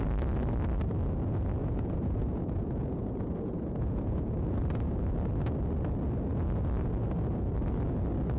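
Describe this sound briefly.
Strong wind buffeting a nest camera's microphone: a loud, continuous low rumble.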